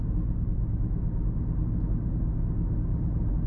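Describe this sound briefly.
Car driving along at steady speed: continuous low rumble of engine and road noise.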